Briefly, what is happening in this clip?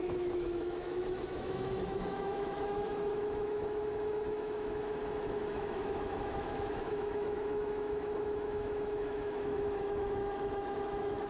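Storm electric go-kart's motor whining at speed: one steady high whine that dips in pitch several times as the kart slows for corners and rises again on the straights.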